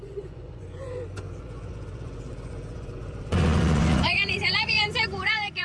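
Tractor engine running with a steady low hum, heard from inside the cab. About three seconds in, a loud rushing noise cuts in for under a second, and voices follow.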